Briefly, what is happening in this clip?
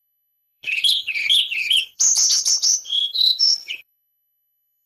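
Male brown-chested jungle flycatcher singing in a cage.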